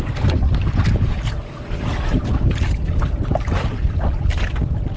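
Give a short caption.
Wind buffeting the microphone over waves slapping and washing against the hull of a small outrigger boat, a heavy, gusty rumble.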